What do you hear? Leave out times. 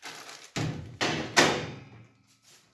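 Unpacking a folding welding booth: foam packing sheets rustling while thin steel panels and a perforated galvanized grate clank and thunk as they are lifted out and set down. It comes in irregular bursts with short pauses.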